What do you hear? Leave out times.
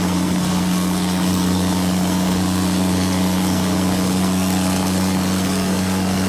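Steady engine drone from radio-controlled scale construction models, a Liebherr crawler loader and a dump truck, working together as the loader fills the truck.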